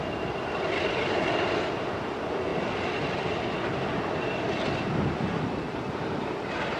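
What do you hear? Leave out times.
Freight car wheels squealing on the rails as an Alco RS32 diesel locomotive pulls a hopper slowly through a switch.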